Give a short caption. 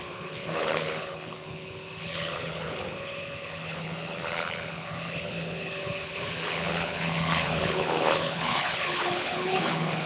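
SAB Goblin 500 electric RC helicopter with a Kontronik Pyro motor spooling up.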